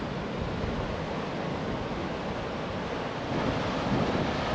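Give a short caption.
Heavy storm-swell surf breaking and washing in around pier pilings, with wind buffeting the microphone.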